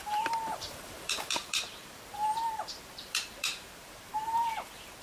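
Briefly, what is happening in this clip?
Grey-headed bushshrike bill-snapping.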